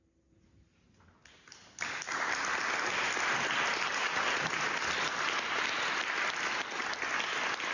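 A short hush, then audience applause breaks out about one and a half seconds in and goes on steadily.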